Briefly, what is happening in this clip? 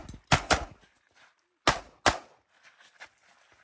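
Pistol shots fired in close pairs: about ten sharp reports, with short pauses between the pairs and a brief echo after each.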